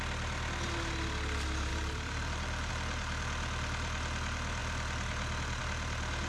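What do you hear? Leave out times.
Cat 247 skid steer's diesel engine idling steadily.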